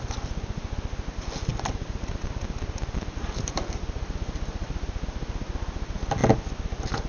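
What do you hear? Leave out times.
Fingers pressing small pieces of visco fuse onto masking tape on paper: scattered soft clicks and rustles.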